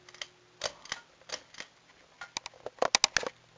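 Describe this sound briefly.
Ceiling fan running with a faint steady motor hum, under many irregular sharp clicks and ticks that come in quick clusters at times.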